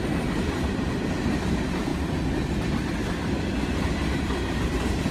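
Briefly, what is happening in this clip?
Empty steel coal hopper cars of a long freight train rolling past close by: a steady, loud rumble of wheels on rail.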